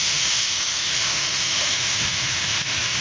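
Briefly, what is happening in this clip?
Loud, steady hiss that starts abruptly and holds on: food sizzling on a hot dosa griddle.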